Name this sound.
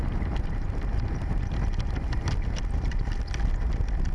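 RC plane motor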